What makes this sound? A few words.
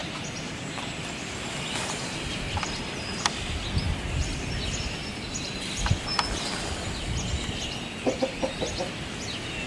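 chicken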